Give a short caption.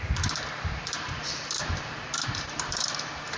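Metal hand tool clicking against a brake caliper in short, irregular bursts as its pistons are pressed fully back in.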